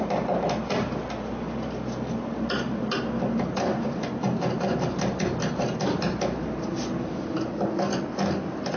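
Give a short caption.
A metal scraper blade picks and scrapes dried crumbs of old material off mirror glass: scattered short scrapes and clicks.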